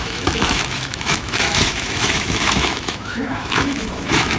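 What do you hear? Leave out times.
Plastic courier mailer bag being torn open and pulled off bubble wrap: continuous crinkling and rustling with many sharp crackles.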